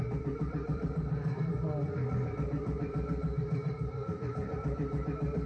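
Live band playing a droning piece: held low and middle tones under a fast, even pulse.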